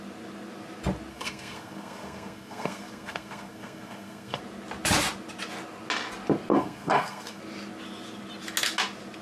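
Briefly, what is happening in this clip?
Scattered clicks and knocks of hard plastic parts and a metal tool as a 12A laser toner cartridge is pried open and pulled apart by hand.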